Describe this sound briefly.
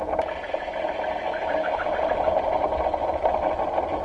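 Underwater recording from a dive camera: a steady low hum with a band of mid-pitched noise.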